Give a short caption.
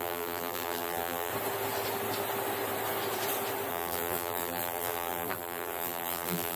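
Aerosol avocado oil cooking spray hissing in a long, steady spray.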